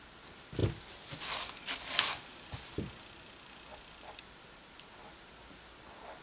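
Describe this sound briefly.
A canvas is shifted and turned on a paper-covered tabletop.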